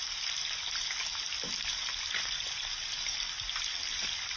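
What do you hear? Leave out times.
Bacon frying on a hot flat-top gas griddle: a steady sizzle of spitting grease.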